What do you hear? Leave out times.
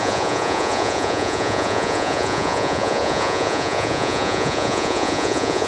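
Mil Mi-17 helicopter hovering low, its main rotor and twin turboshaft engines giving a loud, steady noise.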